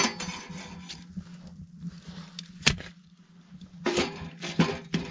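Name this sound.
chopping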